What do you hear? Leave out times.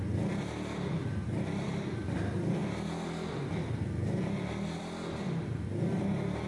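1974 Honda CB360's air-cooled parallel-twin engine running and being revved up and down unevenly, over and over.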